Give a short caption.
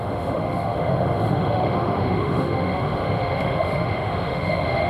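Distant twin-engine F-15E Strike Eagle jet.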